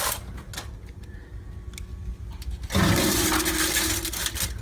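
Foil-lined metal baking sheets being slid onto oven racks: a brief crinkle and a few light clinks, then about three seconds in a sudden loud stretch of metal scraping and rattling that lasts nearly two seconds.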